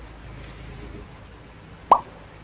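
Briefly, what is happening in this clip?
A single short pop.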